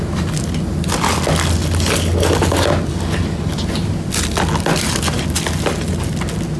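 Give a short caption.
Handling sounds of packing a plastic lunchbox into a foil-lined insulated lunch bag.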